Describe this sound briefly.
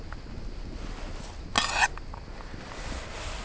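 Metal spoon scraping and clinking against a stainless-steel bowl and tray while spooning out chopped onion and cilantro.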